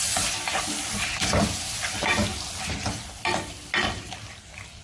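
Liver pieces and sliced onion sizzling in hot oil in a nonstick pot while a spatula stirs them, with several sharp clicks of the spatula against the pot. The sizzling dies down toward the end.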